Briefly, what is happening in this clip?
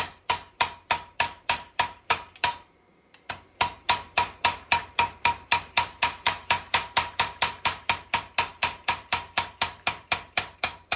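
A mechanical power hammer forging a knife blade.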